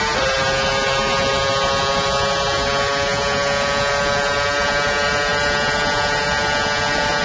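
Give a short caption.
Red Bull RB9's Renault 2.4-litre V8 Formula One engine at full throttle.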